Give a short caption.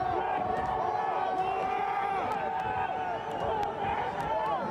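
A crowd of rioters shouting and yelling in a close-quarters clash with police, with scattered sharp knocks and bangs.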